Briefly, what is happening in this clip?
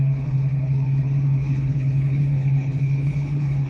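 1966 Ford Mustang GT's A-code 289 V8 idling steadily, with no revving.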